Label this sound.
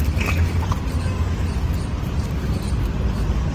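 ambience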